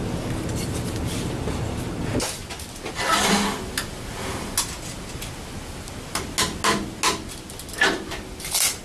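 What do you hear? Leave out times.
Scattered light clicks and taps of handling.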